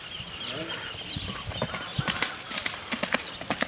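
Hoofbeats of a young Lusitano filly moving loose on arena sand, a quick, irregular run of hoof strikes that starts about halfway through.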